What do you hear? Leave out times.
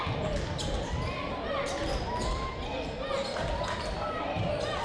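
Basketball being dribbled on a hardwood gym floor amid unintelligible crowd chatter in a gymnasium.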